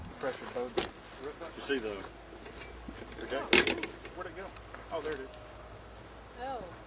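Indistinct voices talking, too unclear to make out words, with a few sharp clicks and clinks among them, the loudest about three and a half seconds in.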